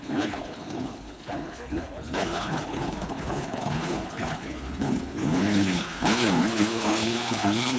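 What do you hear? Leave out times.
Enduro motorcycle engines revving hard, their pitch rising and falling again and again as the bikes climb steep, muddy slopes, with people's voices mixed in.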